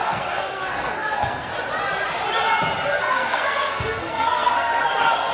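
Chatter of a crowd of students in an echoing gym, with dull thuds of a volleyball about a second apart.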